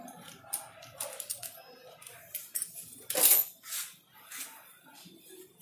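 Small metallic clicks and clinks of a 4 mm Allen key working the bolts of a bicycle stem faceplate, with one louder scrape about halfway through.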